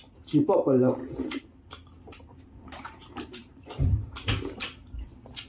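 Close-miked eating noises: slurping, chewing and wet mouth sounds, with light clinks of dishes, loudest a little after three and a half seconds in.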